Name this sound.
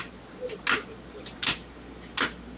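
trading cards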